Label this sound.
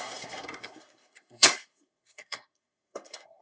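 sewing machine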